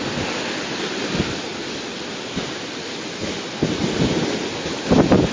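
Rough Baltic Sea surf breaking and washing up a sandy beach, with wind buffeting the microphone in gusts. The gusts are strongest and loudest about four and a half seconds in.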